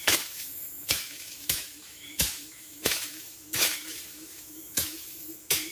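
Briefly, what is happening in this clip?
A hand tool chopping into the forest floor to loosen the soil.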